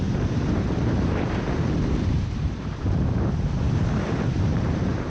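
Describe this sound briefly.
Strong wind buffeting the microphone over the steady sound of surf breaking and washing in foaming sheets across a shallow rocky reef flat.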